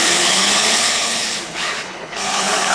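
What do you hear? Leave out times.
Small open single-seater race car's engine revving hard through the gears as it climbs, the pitch rising and dropping back at each shift, in two long stretches of full throttle.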